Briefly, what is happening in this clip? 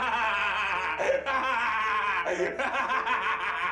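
A man laughing loudly and at length, a wide-mouthed, exaggerated belly laugh.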